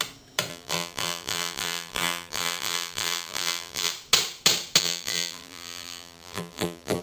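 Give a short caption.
Claw hammer driving oval nails into the corner of a skirting board.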